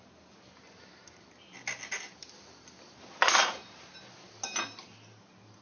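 A steel rule and a scriber clinking and scraping against a steel block while hole centres are marked out. There are a few short, sharp metallic sounds, the loudest about three seconds in.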